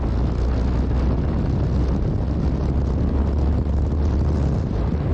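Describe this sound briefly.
Motorcycle riding at speed.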